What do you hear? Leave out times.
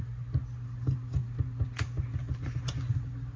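Small irregular taps and clicks of hands working at a craft table, setting down a glue bottle and pressing paper pieces onto a cardboard mat.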